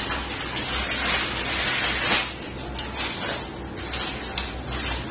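Fingers mixing and mashing rice on a steel plate, close to the microphone: a continuous, irregular wet mixing noise with a sharper scrape a little past two seconds in.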